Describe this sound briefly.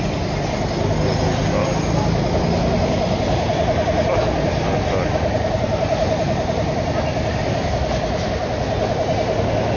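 Roadside traffic.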